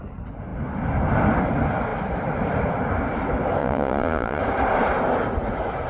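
Engines of an arriving airliner passing close on its landing, the noise swelling about half a second in, holding, and easing off near the end.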